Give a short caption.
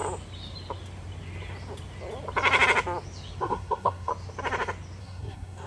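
A string of short animal-call clips, each cut off abruptly.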